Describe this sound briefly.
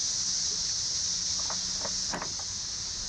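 Hobie kayak seat's front clips being fastened onto the hull's bars: a few short, sharp clicks.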